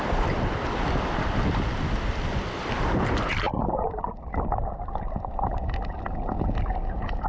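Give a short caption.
Shallow reef surf washing and wind buffeting the microphone.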